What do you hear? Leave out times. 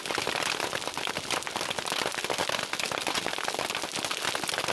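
Heavy hail pelting down, a dense, unbroken clatter of countless small hailstones striking the ground, rocks and heath.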